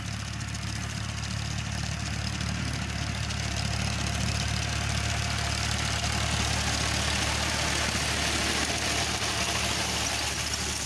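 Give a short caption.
Powertrac 445 tractor's diesel engine running steadily under load while working a paddy reaper, with a hiss over the low engine note.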